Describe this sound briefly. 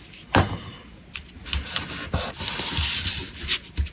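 Hands rubbing and smoothing a patterned paper panel down onto a cardstock card base.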